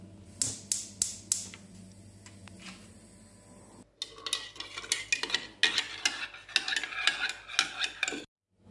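A metal spoon stirring a drink in a ceramic mug: quick repeated clinks and scrapes against the mug's sides, starting about four seconds in. Before that come a few sharp clicks over a low steady hum.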